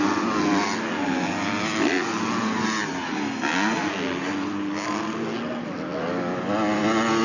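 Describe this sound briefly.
Several motocross bikes racing on the track, their engines revving up and down and overlapping as they accelerate and back off.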